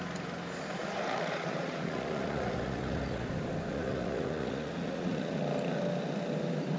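A steady, faint drone of a distant motor over outdoor background noise.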